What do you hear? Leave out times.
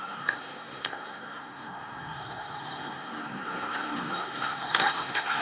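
Spice masala frying in oil in a metal kadhai, with a steady soft sizzle.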